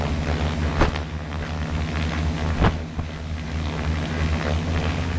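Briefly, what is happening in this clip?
The Diamond DA62's twin Austro turbodiesel engines running steadily.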